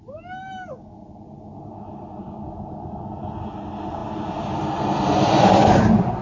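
A road vehicle passing close by: its sound swells for several seconds, is loudest about five and a half seconds in, then drops away quickly. About half a second in, a short high call rises and falls.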